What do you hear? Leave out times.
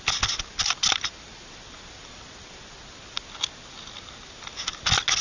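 Irregular clicks, knocks and rattles picked up through an underwater camera housing.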